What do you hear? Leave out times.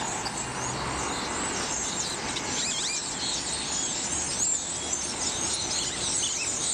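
A flock of birds in a street tree calling all at once: a dense, unbroken chatter of high chirps, over a low rumble of city traffic.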